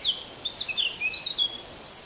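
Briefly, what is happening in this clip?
Small birds chirping and trilling in woodland, many short calls scattered throughout.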